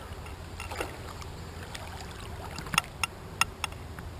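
Water splashing and sloshing as a channel catfish is held in the shallow creek water, with four sharp splashes about three to four seconds in, over a steady low rumble.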